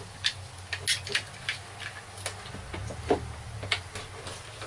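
Small clicks and taps of a plastic electrical outlet being handled and pressed into a cutout in a wooden cabinet panel, with a sharper click about a second in and another a little past three seconds. A low steady hum runs underneath.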